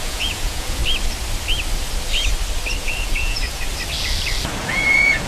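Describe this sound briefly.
Small birds chirping in quick repeated phrases.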